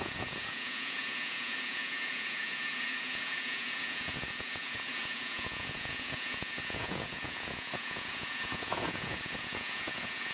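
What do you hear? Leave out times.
Horizontal band sawmill running, its band blade cutting lengthwise through a log.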